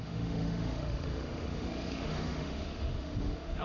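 A motor vehicle driving past close by, its engine and road noise swelling to a peak about halfway through, over a steady low rumble.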